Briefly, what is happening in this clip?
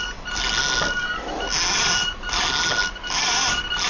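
Two-wheeled balancing robot's small geared DC motors whirring in quick back-and-forth bursts as the robot oscillates, trying to stay upright on only rough P-gain tuning.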